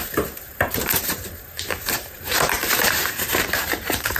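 Hands handling laminated cash envelopes and paper bills: papery rustling and crinkling with scattered light taps and clicks, busiest about half a second in and again around two and a half seconds in.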